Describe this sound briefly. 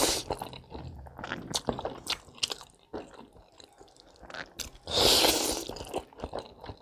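Close-miked eating of spicy instant noodles: wet chewing and mouth clicks, with several long, loud slurps as the noodles are drawn into the mouth.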